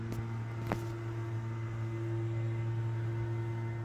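Steady low electrical hum, with two faint clicks about half a second and half a second in.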